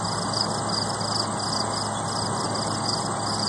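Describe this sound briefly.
Crickets chirping in an even, regular pulse that holds steady throughout, with a fainter continuous high insect drone above it.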